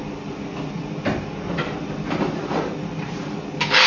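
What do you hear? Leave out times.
Angle grinder with an abrasive disc grinding the steel body shell.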